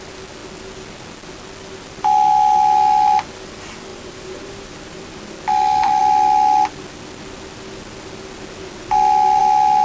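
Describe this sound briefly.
Ringback tone of an outgoing phone call, played through a smartphone's speaker.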